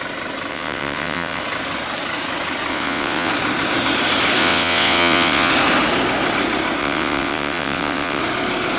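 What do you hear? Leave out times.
Scania fire engine's diesel engine running as the truck pulls out and drives away, with no siren.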